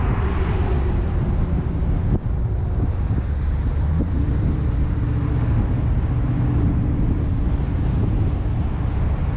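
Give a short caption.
Dodge Challenger R/T's 5.7-litre HEMI V8 running under way.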